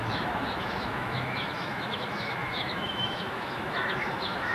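Small birds chirping: short calls repeated several times a second over a steady background hiss, with one brief held whistle-like note about three seconds in.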